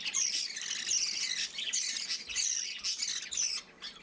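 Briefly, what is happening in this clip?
A brood of budgerigar chicks begging for food, many rapid, high, falling calls overlapping without a break.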